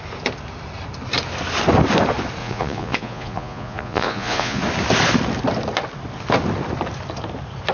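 A solar screen's frame being pushed into a window frame and seated behind its lips, with scattered sharp clicks and knocks as it catches and settles. Softer scraping and rubbing run between the knocks.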